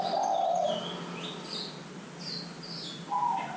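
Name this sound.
dove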